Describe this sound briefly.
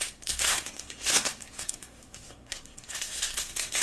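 Foil trading-card pack wrappers being torn open and crinkled by hands in nitrile gloves, in irregular crackling bursts.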